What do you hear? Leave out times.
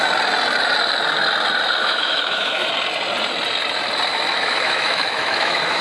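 O gauge model freight train running past behind a model diesel locomotive: a steady mechanical running noise of motor and wheels on track, with a faint tone that dips and rises slowly in pitch.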